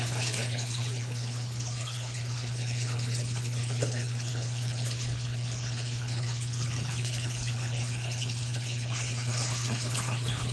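Steady running, trickling water over a constant low hum.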